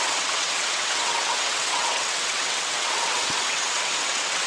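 Steady rain falling on open water, an even hiss.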